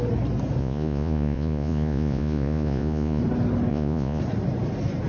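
Steady low mechanical hum of supermarket refrigeration and ventilation, with no clear breaks or impacts.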